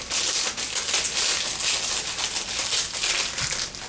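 Plastic wrapper crinkling in the hands as it is worked off a small stick of sealing wax; the crackle thins out near the end.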